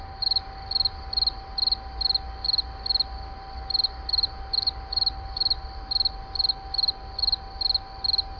France, Auvergne, Insect, WWTP, Night, Binaural